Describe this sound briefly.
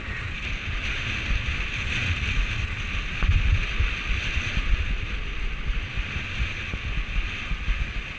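Mountain bike running fast down a dirt singletrack: tyre rumble and the bike rattling over the ground, with steady wind noise on the microphone.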